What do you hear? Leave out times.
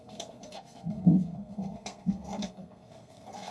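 Rustling and crinkling of a paper-backed foam soundproofing sheet being handled and fitted, with scattered light clicks and knocks.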